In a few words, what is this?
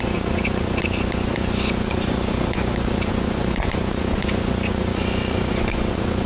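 magazine loading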